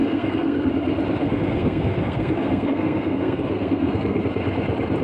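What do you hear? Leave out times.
Passenger train running steadily at speed: a continuous loud rumble of wheels on rail and the rattle of the carriage, heard beside a carriage door. The train is inside a tunnel for the later part.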